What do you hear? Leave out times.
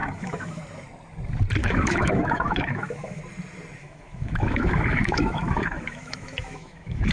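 Scuba regulator breathing recorded underwater.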